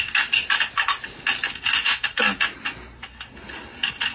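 Rapid metallic clicks and clacks of M16A2 rifle parts being handled and snapped together during a fast reassembly. The clicks come several a second at first and thin out after about two and a half seconds.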